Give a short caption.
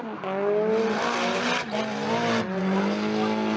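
Nissan 180SX drift car's 2.0-litre turbo four-cylinder engine revving hard.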